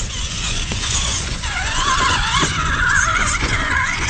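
Axial Capra UTB18 RC crawler's electric motor and gears whining, the pitch rising and falling with the throttle from about halfway through, over the crunch of its tyres on dry leaves and sticks.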